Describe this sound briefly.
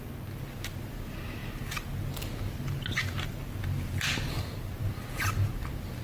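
Scattered small clicks and crackles of fingers handling and pressing on a Sony Xperia Z5 Compact's bare midframe.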